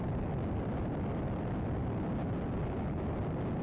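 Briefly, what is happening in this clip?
Fixed-wing drone's propeller and the rush of air over its onboard camera during a climb: a very loud, steady roar with no breaks.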